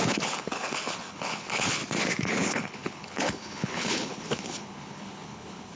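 Fabric rustling and scratching with sharp clicks, in irregular bursts, as a small mouse scrambles under a cloth pillow; it stops abruptly about four and a half seconds in.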